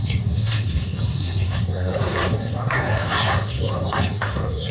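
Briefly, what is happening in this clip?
Paper masking tape being pulled off the roll and wound around an aluminium pipe, in a long run of quick crackling rasps.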